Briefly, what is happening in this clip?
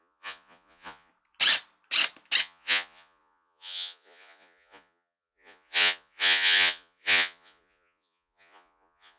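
Cordless power driver run in short trigger bursts, driving and tightening the screws that hold an office chair's armrest.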